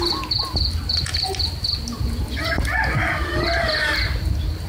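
A rooster crowing faintly, one wavering crow starting about two and a half seconds in, over a high chirping that repeats about four times a second and a single sharp click.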